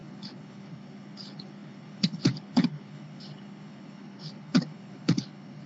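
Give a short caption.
Typing on a computer keyboard.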